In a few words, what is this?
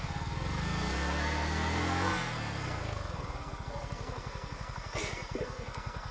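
motorcycle engine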